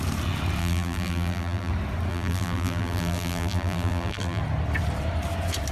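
Off-road rock buggy engine idling steadily, with a few sharp clicks or knocks about halfway through.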